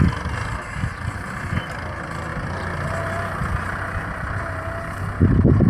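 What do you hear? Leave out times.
Kubota M6040 SU tractor's four-cylinder diesel engine running steadily under load while pulling a disc plough through a dry rice field. Several loud low rumbling buffets of wind on the microphone break in over the engine sound.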